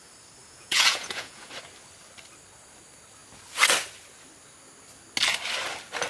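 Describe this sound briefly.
Steel trowel scraping and smoothing wet cement mortar in short strokes.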